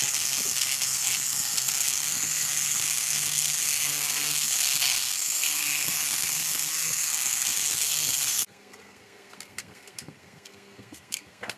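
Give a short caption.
An angle grinder with a sanding disc runs against the face of a wood slice, its whine wavering as it is pressed and eased.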